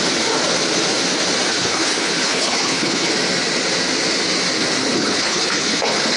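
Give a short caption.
Steady roar of a commercial gas stove burner under a large pot.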